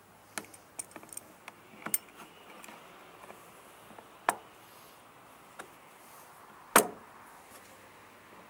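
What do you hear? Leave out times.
Hand tools and parts being handled while a part is forced into place.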